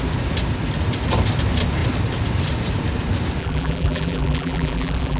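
Bus on the move: a steady low rumble of engine and road noise, with scattered light clicks and rattles.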